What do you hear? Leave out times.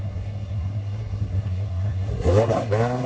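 Engines of lowered, modified classic Japanese cars revved repeatedly as the cars pull away one after another, the pitch climbing and falling through several revs, with a few steadier stretches between them.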